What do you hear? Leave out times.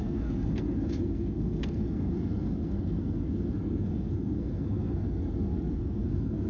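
Steady low rumble of a Boeing 737-800 heard from inside the passenger cabin: engine and airflow noise.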